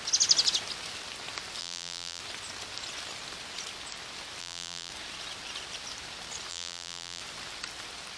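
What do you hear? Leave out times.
Steady rain pattering on leaves and the forest floor.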